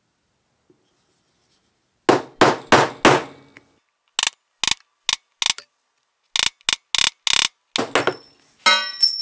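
Steel hollow hole punch cutting bolt holes in gasket paper on a wooden workbench: four loud knocks a little over two seconds in, then a run of short sharp clicks, and a brief metallic ring near the end.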